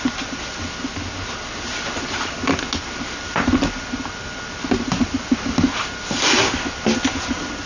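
Footsteps on a floor, soft irregular knocks about once a second, with a brief rustling rush about two thirds of the way through. A faint steady high tone runs underneath.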